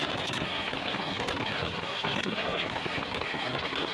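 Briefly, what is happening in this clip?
Wind rushing and buffeting on a phone microphone.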